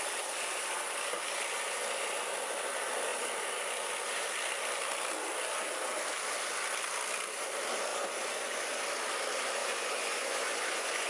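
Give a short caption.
Hot-water pressure washer's rotary surface cleaner running over a concrete floor.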